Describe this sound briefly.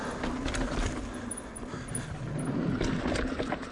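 Mountain bike riding down a dirt trail: tyres rolling over dirt and rocks, with the chain and frame rattling and clicking over the bumps.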